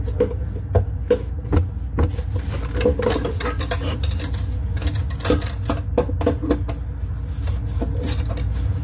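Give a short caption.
Scattered clinks, taps and knocks of tools and plumbing parts being handled while working on a bathroom sink's drain and supply lines, over a steady low rumble.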